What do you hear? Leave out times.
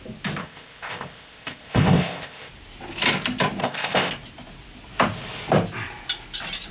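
A series of knocks and clicks: a kitchen drawer being worked.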